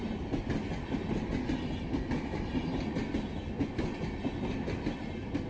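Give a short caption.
Dhauli Superfast Express passenger train passing close by at speed.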